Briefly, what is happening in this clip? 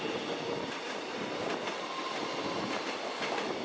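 Electric suburban train accelerating away from a station.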